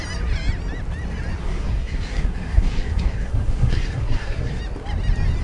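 Strong wind buffeting the microphone with a low rumble, while many birds keep up quick, wavering chirps and calls.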